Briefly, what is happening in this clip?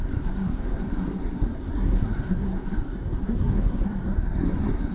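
Motorcycle engine running on the move, its pitch rising and falling several times as the throttle opens and closes, over a steady low rumble of wind on the microphone.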